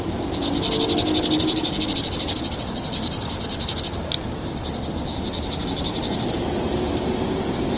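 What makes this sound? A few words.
animal calls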